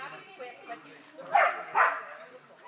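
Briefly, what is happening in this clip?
A dog barking excitedly while running an agility course: short, sharp barks, often in quick pairs, about nine in all.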